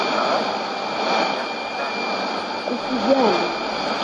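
Weak Swahili-language shortwave AM broadcast on 11770 kHz heard through a Sony ICF-2001D receiver's speaker: a faint voice buried in heavy hiss and static, with a thin steady high whistle running underneath. The voice comes through a little more clearly near the end.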